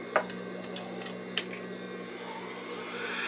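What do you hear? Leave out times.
Industrial sewing machine's motor humming steadily, with a few light clicks and taps of small metal parts.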